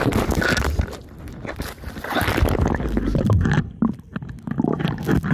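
Irregular splashing, rushing and bumping of seawater against the camera as it goes from the boat into the sea, in uneven loud bursts with a low rumble.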